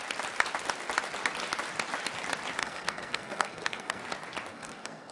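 Audience applauding: many hands clapping fast and irregularly, dying down near the end.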